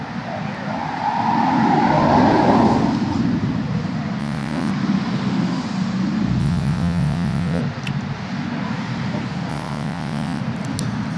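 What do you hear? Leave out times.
Street traffic.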